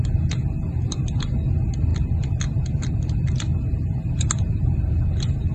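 Number wheels of a Rhino combination padlock clicking as they are rolled one number at a time, with the shackle held under tension to feel for the true gates. The sharp, faint ticks come irregularly, about three to four a second.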